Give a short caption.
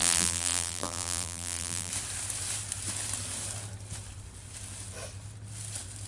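Pine boughs thrashing and dry leaves crunching as a man comes down out of a pine tree and lands in leaf litter among fallen branches.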